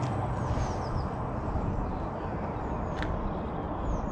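A steady rushing noise of outdoor air, with a few small birds chirping high and briefly about a second in and again near the end, and one short high chirp or click about three seconds in.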